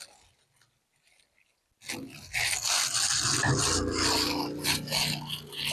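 Plastic-gloved hand kneading crumbly rice-flour dough in a stainless steel bowl: a rubbing, scraping noise with the glove rustling, starting about one and a half seconds in.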